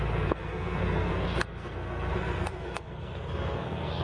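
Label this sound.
truck engine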